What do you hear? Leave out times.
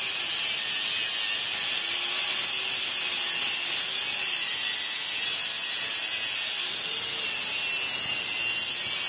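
Angle grinder cutting into the steel shell of a hermetic refrigerator compressor.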